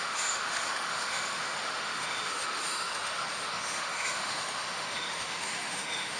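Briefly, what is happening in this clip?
Märklin HO-scale model train running along its track, heard from on board: a steady whir of wheels and motor with scattered light clicks.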